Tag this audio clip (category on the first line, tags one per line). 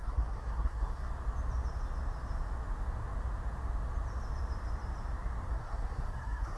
Soundscapes > Nature
nature
field-recording
alice-holt-forest
raspberry-pi
meadow
natural-soundscape
soundscape
phenological-recording